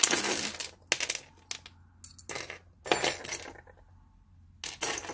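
Costume jewelry clinking and jingling: metal and beaded bracelets, rings and earrings rattling in the hand and set down on a wooden tabletop, in several short clatters a second or so apart.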